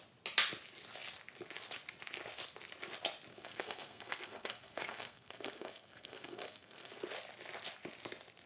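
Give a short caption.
Hands squishing, stretching and folding foamy slime in a glass dish: a continuous run of small sticky crackles and pops.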